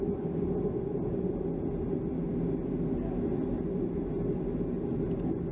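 Steady cabin noise of a Boeing 737-500 taxiing, its CFM56-3 turbofan engines humming with a low rumble, heard from inside the cabin.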